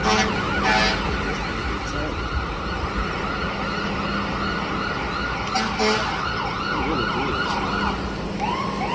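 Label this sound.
siren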